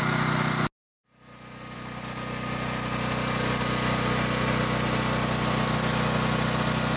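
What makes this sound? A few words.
generator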